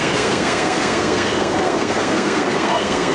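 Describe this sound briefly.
Freight train's covered hopper cars rolling steadily past: a continuous rumble of steel wheels on rail with clickety-clack over the rail joints. Brief high squeaks are scattered throughout.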